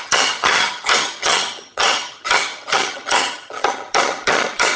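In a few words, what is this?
hammer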